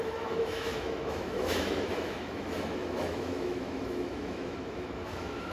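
Tokyo Metro 10000 series subway train pulling out of an underground station: a steady rumble of wheels on rails with a few clacks over the rail joints.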